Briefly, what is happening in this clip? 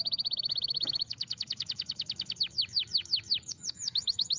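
Canary singing in long, fast rolling trills of rapidly repeated high notes, one phrase after another.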